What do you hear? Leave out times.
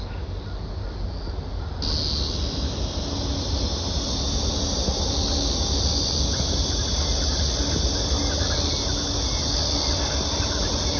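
Summer cicada chorus.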